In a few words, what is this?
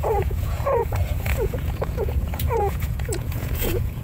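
puppy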